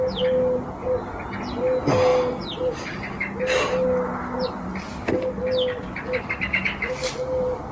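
A dove cooing over and over in short repeated phrases, with small birds chirping high and fast in the background. A few soft knocks and rustles break in, the sharpest about five and a half seconds in.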